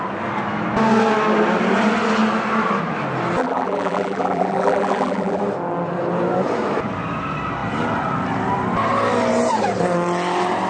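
Drift cars' engines revving hard, rising and falling through a corner, over loud tyre squeal. The sound changes abruptly a few times as it jumps between passes.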